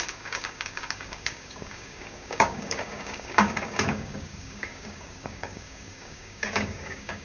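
Coloured dried fryums (vathal) deep-frying in hot oil in a brass kadai, crackling and sizzling as they puff up. Several sharper knocks of a metal slotted spoon against the pan as they are stirred.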